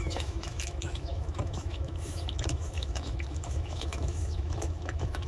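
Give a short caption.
Calico cat licking Churu paste from its tube, making quick, irregular wet clicking and smacking sounds over a low steady rumble.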